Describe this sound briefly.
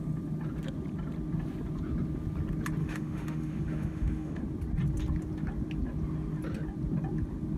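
Boat motor running with a steady low hum, under scattered light clicks and knocks.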